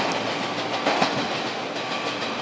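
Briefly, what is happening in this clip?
JR 185 series electric multiple unit pulling away and passing close by. Its traction motors whine upward in pitch as it gathers speed, and its wheels clack over rail joints.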